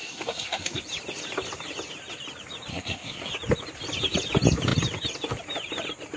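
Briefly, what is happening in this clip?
Chicken chicks and quail in their cage calling continuously, a dense run of short chirps and peeps.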